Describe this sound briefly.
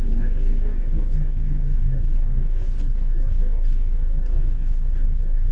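Steady low rumble of a car cabin with the engine running, and a paper bag crackling a few times as a child tears it open and pulls a soft toy out.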